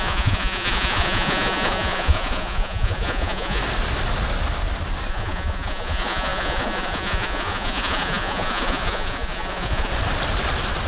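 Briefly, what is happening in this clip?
Steady rushing noise with a low rumble, like wind buffeting the microphone.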